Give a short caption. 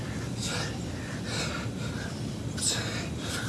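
A man breathing hard through a set of push-ups.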